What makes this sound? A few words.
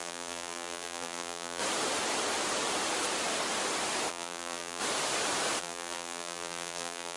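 ambient noise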